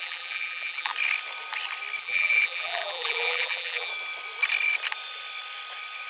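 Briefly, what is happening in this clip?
Dremel rotary tool with a pink grinding stone whining at high speed while it grinds rust off an old steel car-horn casing, with scratchy grinding noise over the whine.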